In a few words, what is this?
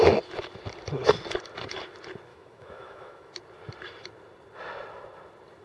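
footsteps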